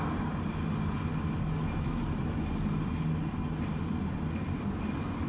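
Steady road and engine noise inside a moving car's cabin, with no sudden events.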